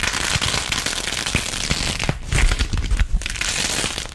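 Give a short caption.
Crunchy slime being squeezed and broken apart by hand: continuous crackling and crunching with many small pops.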